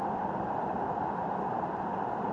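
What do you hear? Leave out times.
Mountain stream water rushing over rock slabs and a small cascade, a steady even rush.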